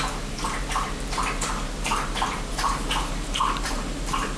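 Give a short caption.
Persian cat licking its own fur and paw.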